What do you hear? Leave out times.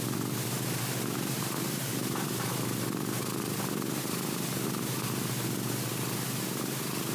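Domestic cat purring steadily and faintly, a low, even rumble of rapid pulses.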